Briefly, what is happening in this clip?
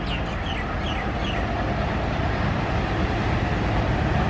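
Diesel-hauled express train approaching with a low engine rumble.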